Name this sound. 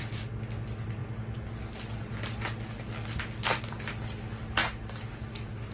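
packaging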